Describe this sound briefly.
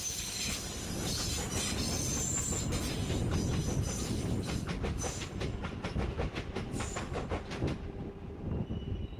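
Electric multiple-unit passenger train running out of the station with a low rumble.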